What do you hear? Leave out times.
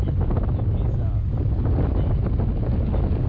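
A small car's engine heard from inside the cabin with the windows open.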